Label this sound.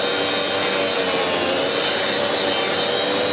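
vacuum cleaner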